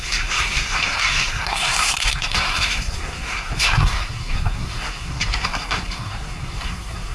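Scrapes and knocks of a helmet-mounted GoPro in its housing brushing against rock during a climb through a narrow cleft, over a steady low rumble of wind and handling on the microphone. The loudest knock comes about three and a half seconds in.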